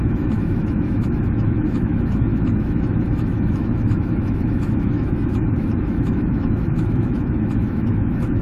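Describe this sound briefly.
Car engine idling, a steady low hum heard from inside the cabin.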